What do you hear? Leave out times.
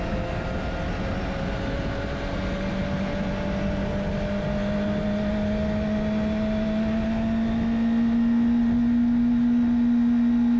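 Kawasaki Ninja ZX-25R's 249 cc inline-four running at steady cruising revs under wind rush, its pitch creeping up slowly.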